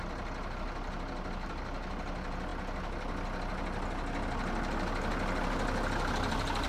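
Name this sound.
diesel truck engine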